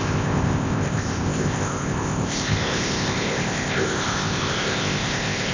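Keipertech KT Series hydrogen (HHO) torch flame hissing steadily, the hiss growing fuller and higher about two and a half seconds in.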